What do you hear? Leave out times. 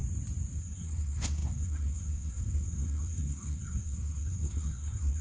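Steady high-pitched drone of insects over a low wind rumble on the microphone.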